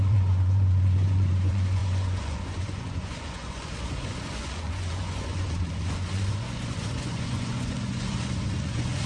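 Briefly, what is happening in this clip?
Car engine heard from inside the cabin, pulling away and accelerating, its note stepping up and down as it shifts.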